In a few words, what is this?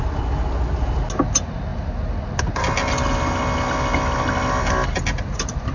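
faucet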